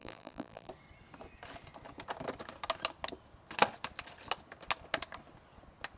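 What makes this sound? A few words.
plastic bottle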